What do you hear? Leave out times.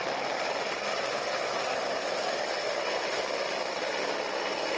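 Eurocopter Écureuil light helicopter turning its rotor on the ground.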